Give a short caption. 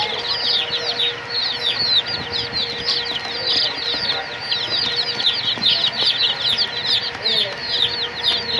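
A boxful of young chicks peeping nonstop.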